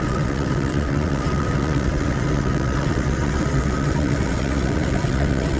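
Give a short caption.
Massey Ferguson 860 combine harvester running steadily while cutting and threshing a crop: a constant engine and machinery drone with a faint steady whine.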